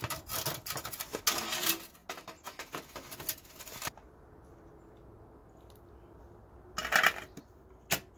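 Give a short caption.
Sheet-metal wall thimble clattering and scraping against brick as it is worked into a hole cut through the wall, a dense run of clicks and rattles.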